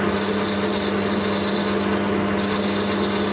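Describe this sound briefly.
Bernardo metal lathe running with a steady hum while a 2 mm parting tool with a sharp aluminium-cutting insert parts off a spinning acrylic (Plexiglas) tube.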